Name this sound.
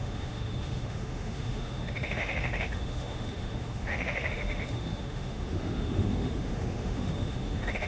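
frogs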